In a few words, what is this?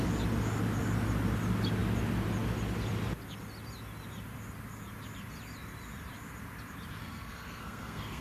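engine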